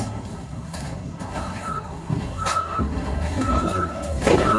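Clamp forklift running with a low engine hum and its reversing alarm beeping on and off, with a few knocks and a loud clatter about four and a half seconds in.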